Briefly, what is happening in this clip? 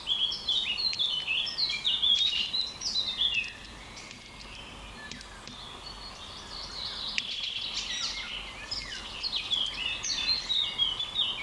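Magpies calling in about five bouts of rapid, high, clustered notes.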